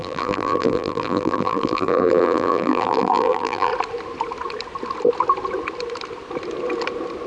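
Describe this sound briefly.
Muffled underwater sound heard through an action camera's waterproof housing: a steady hum with many scattered small clicks and crackles.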